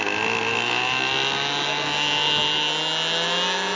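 Small engine of a Hangar 9 Cessna radio-controlled model airplane running at high throttle on its takeoff roll, with a steady, buzzing note whose pitch drifts up slightly.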